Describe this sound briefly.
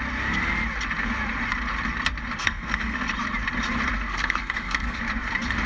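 Resleeved 427ci aluminium LS V8 of an Ultra4 off-road race car running hard under load, its pitch rising and falling as the driver works the throttle, with sharp knocks now and then from the rough ground.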